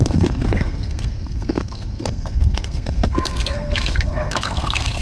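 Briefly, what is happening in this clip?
Water splashing and sloshing at the shoreline, broken by many irregular small clicks and knocks.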